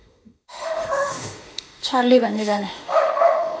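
A puppy barking and yipping in play, several short pitched bursts beginning about a second in.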